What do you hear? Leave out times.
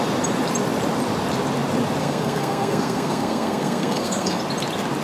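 Steady rain falling, with faint high bird chirps now and then.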